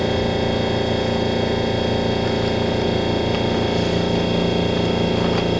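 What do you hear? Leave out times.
Steady hum inside a Keihan 3000 series electric train car, several fixed tones that hold their pitch, as of the train standing at a station with its onboard equipment running.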